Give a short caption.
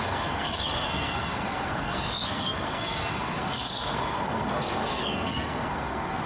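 Small birds chirping in short, repeated high calls over steady background noise.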